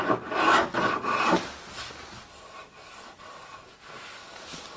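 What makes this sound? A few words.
rasp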